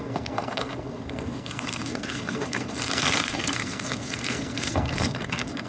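A packet of Shan tandoori masala crinkling and rustling as it is opened and the spice powder is shaken out over the chicken. Scattered small clicks run through it, with a louder rustle a little past halfway.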